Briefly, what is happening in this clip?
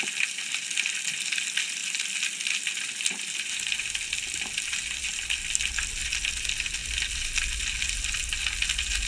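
Underwater ambience picked up through a diving camera: a steady hiss of the sea.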